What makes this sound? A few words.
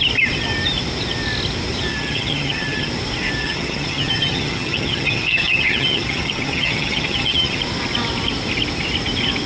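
bird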